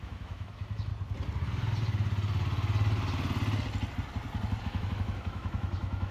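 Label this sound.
motorcycle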